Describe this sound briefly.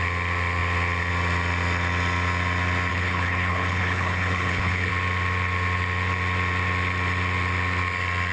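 Paramotor engine and propeller running steadily in flight, a constant drone with a strong low hum.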